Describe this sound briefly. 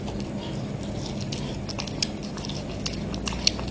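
A cat licking and chewing at raw chicken: scattered small wet clicks of its tongue and mouth on the meat, over a steady low hum.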